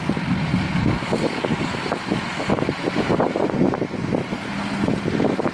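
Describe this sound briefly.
Dump truck engine running with its bed tipped up, while the load of soil and rocks slides out with irregular clattering knocks and thuds.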